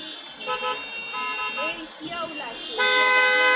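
Vehicle horns honking in heavy city traffic: one horn sounds for about a second near the start, and a louder horn blast of just under a second comes near the end.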